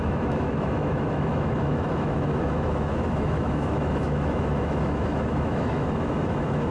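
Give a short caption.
Steady jet drone and air rush inside the cabin of an Airbus A319 in flight, seated over the wing beside a jet engine.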